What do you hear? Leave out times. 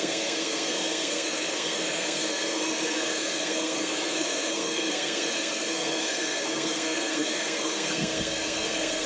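Electric hand mixer running steadily, its beaters whisking egg whites in a stainless steel bowl into a foam for meringue.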